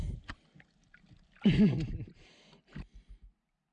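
Water splashing and dripping as a hooked tench is landed, the splash dying away in the first moment, with a short shout about halfway through and a few small clicks after it.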